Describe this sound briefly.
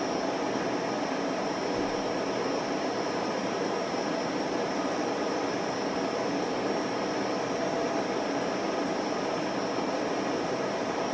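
Steady mechanical whir of a film projector running: an even hiss with a constant hum that does not change, carrying none of the show's own sounds.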